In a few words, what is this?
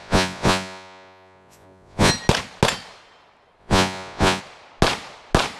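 pistol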